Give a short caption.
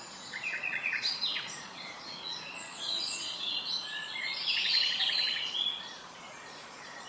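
Birds singing and calling.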